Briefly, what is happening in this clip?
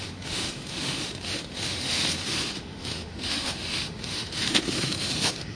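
Footsteps crunching in snow.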